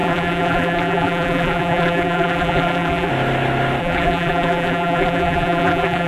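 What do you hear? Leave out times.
A car engine running at a steady cruising speed with tyre and road noise, heard from inside the cabin as a constant, unchanging drone.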